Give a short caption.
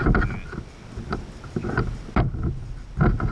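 Hard plastic knocks, clicks and rattles as security cameras and a plastic packaging tray are handled and set down, with rustling between the knocks.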